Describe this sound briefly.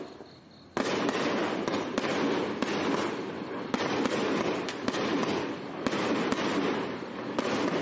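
A 50-shot compound consumer fireworks cake firing rapidly. The shots launch and break so close together that they run into one dense barrage.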